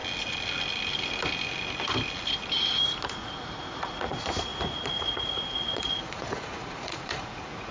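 Running hard disk drive giving a steady high-pitched whistle, which cuts off about six seconds in. Scattered sharp clicks run through it.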